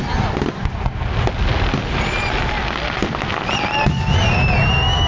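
Aerial fireworks bursting overhead: a rapid run of bangs and crackling. About four seconds in, a long high whistle sets in, with a few short gliding tones around it.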